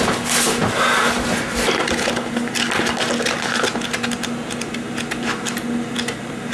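Pages of a paperback book being flipped by hand: quick papery flicks and rustles, in irregular clusters, over a faint steady hum.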